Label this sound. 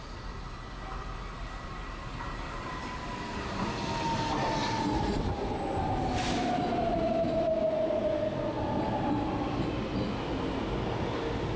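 metro train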